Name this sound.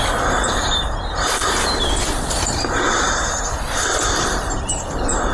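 footsteps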